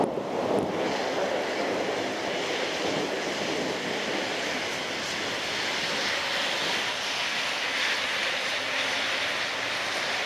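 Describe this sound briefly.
Thunderstorm wind and heavy rain.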